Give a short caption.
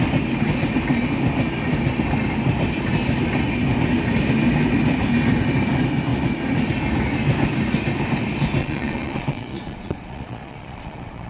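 An Indian Railways train approaching and running past.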